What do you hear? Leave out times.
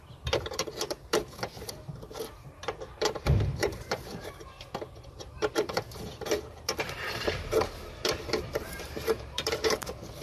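Hands handling wiring and plastic connectors around a car's wiper motor: a run of small irregular clicks, taps and rattles.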